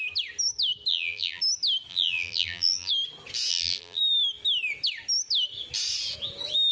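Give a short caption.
Caged oriental magpie-robin singing. It starts with fast runs of sharp falling notes.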